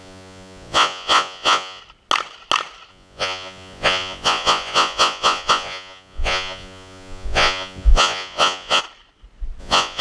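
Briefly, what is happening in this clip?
A pistol fired in quick strings of two to several shots, with short pauses between strings, through a practical-shooting stage.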